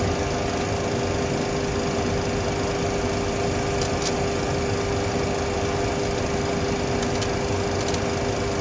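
Simulated Boeing 737 Classic cockpit sound with the twin CFM56-3 engines idling: a steady, loud rumble with a constant hum over it and a few faint clicks.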